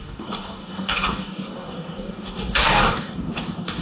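Front entrance door of a neighbouring house banging hard about two and a half seconds in, after a lighter knock about a second in.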